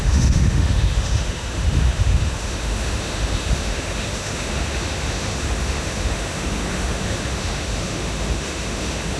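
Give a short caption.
Outdoor ambience: wind buffeting the microphone as an uneven low rumble, with faint high chirping in the background.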